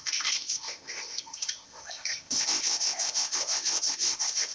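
Hands rubbing and sloshing arrowroot in a basin of water: a fast, rhythmic scraping with splashing that turns steadier and louder about two seconds in.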